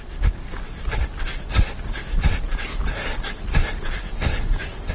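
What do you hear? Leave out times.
Sound-design interlude.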